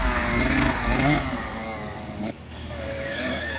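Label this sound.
dirt bike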